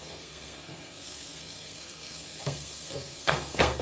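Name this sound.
water tap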